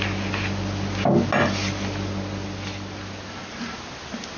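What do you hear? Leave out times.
N690 stainless steel knife blank set down on a wooden workbench.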